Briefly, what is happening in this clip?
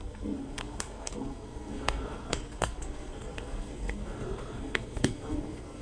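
Plastic LEGO Technic parts being handled and snapped together as friction pins are pushed into a lift arm: scattered sharp clicks.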